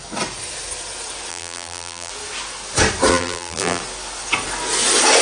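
Aluminium pot lid knocking against a large aluminium cooking pot: a few sharp clanks about two and a half to three and a half seconds in. Near the end a soft hiss of the simmering sauce rises.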